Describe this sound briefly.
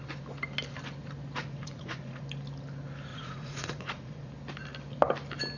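Close-up eating sounds of a person eating cold noodle soup.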